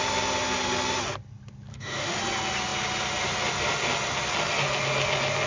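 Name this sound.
drill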